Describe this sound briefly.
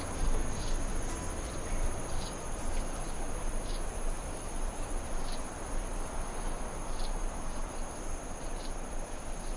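Insects trilling steadily in a high continuous drone with faint regular pulses, over a low rumble.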